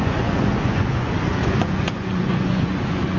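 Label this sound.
traffic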